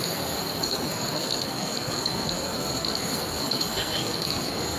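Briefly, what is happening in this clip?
Tropical insects calling in a steady, high, pulsing trill over a continuous even hiss of rushing river water.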